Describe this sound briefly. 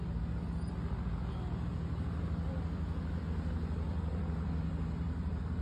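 Motorboat engine running at speed, a steady low drone that swells a little as the boat circles.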